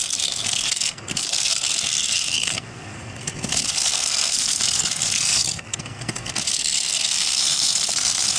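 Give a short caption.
Gouge cutting a spinning spalted gumbo limbo bowl blank on a wood lathe: shavings tear off in repeated passes over the steady hum of the lathe motor.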